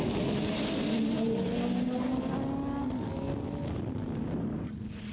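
Suzuki GSX-R sportbike engine heard from the rider's seat, its note climbing in pitch for a couple of seconds as it pulls, then easing off about five seconds in, over steady wind rush.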